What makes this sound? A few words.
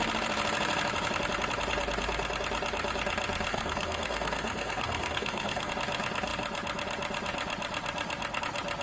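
model steam engine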